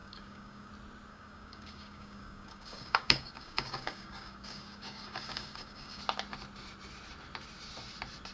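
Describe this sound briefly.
Hands handling plastic model-kit parts and masking tape.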